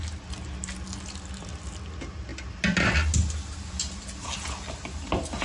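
Spoon clinking and knocking against a bowl while flour is stirred with hot water into jowar roti dough, the sharp clinks starting about two and a half seconds in. A steady low hum runs underneath.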